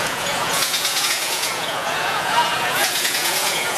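Several voices of players and onlookers shouting and chattering around a five-a-side football game, with short bursts of hiss about a second in and again near three seconds.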